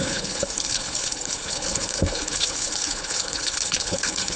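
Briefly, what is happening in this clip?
Underwater ambience picked up by the camera: a steady hiss scattered with sharp clicks and crackles.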